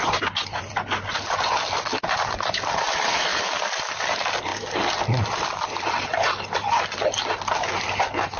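Close-miked eating: a man bites into a fried bread bun with a meat filling and chews it, making a dense run of crunching and wet mouth clicks.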